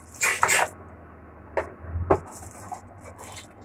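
Small plastic accessory parts and packaging being handled: a rustle about half a second in, then a few light clicks and taps.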